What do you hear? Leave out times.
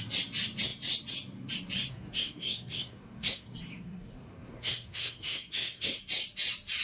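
Caged budgerigars calling: scattered short whistled chirps.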